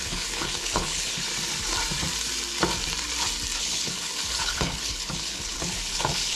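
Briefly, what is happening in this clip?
Minced lean pork stir-frying in hot oil in a pan: a steady sizzle with irregular knocks and scrapes of the stirring utensil against the pan.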